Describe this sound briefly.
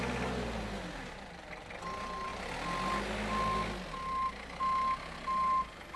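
Forklift engine revving up and falling back several times as the truck manoeuvres with a bale clamp.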